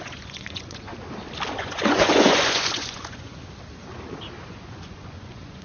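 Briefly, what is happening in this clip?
Fish splashing at the water's surface around a float close to the bank.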